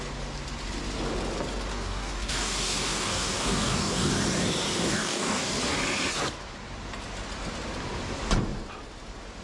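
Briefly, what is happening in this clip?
Pressure washer spraying water onto a truck.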